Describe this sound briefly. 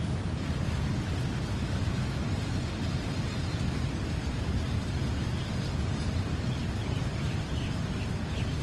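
KTM Kargo container freight train's loaded flat wagons rolling past on the track: a steady low rumble.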